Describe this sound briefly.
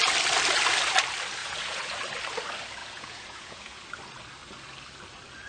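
Rain falling into puddles and rainwater trickling along the street edge, louder in stretches, with a few short bird chirps.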